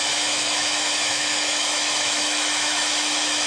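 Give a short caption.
Two spindles of a double-head CNC router running at high speed while their V-bits engrave a board: a loud, steady machine whine with cutting noise.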